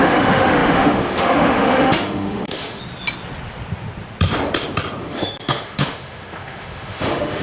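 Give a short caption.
Sawmill machinery hums steadily with a few fixed tones.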